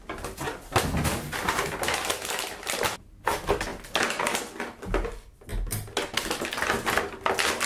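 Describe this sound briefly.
Clear plastic action-figure packaging crinkling and rustling as the figures are pulled out and handled, with dense, irregular clicks and taps.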